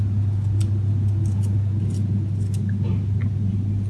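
Garlic cloves being sliced by hand with a small knife, giving a few faint, scattered clicks as the blade cuts through, over a steady low hum.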